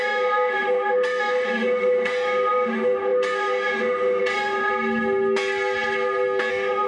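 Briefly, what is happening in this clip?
Large bronze church bell swinging high under an electric motor drive, rung a distesa. Its clapper strikes in a steady, even rhythm and each stroke rings on into the next, with a strong low hum under the higher partials.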